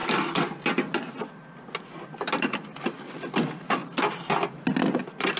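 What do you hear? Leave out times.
Irregular clanks, clicks and rattles of metal parts and hand tools as a scrap electric stove is taken apart.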